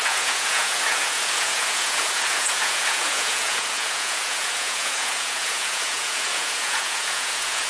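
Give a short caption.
Steady rain falling, an even hiss with a few sharper drop ticks here and there.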